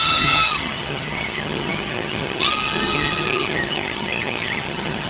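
A lamb bleating twice, each call a steady, high-pitched baa about a second long, the two calls about two and a half seconds apart.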